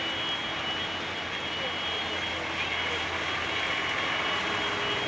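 Minibus engine running as the bus drives through deep floodwater, its low drone loudest about midway as it passes, over a steady wash of water noise.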